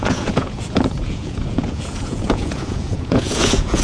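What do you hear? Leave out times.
Anchor rope being paid out over the side of an inflatable PVC boat: irregular knocks and clicks from the rope and hardware on the hull.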